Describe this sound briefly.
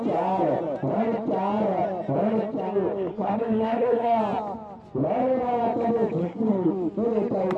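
A man speaking continuously in an excited, rapid run of live cricket commentary.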